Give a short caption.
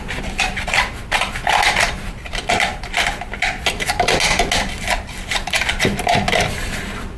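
A hand tool scraping and digging loose, powdery plaster out of a wall corner by a window, in quick irregular scratches and clicks.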